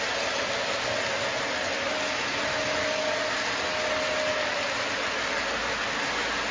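Electric model train running at full speed on its track: a steady rolling noise with a faint wavering whine that fades out about four and a half seconds in.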